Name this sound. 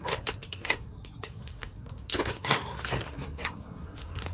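foil wrapper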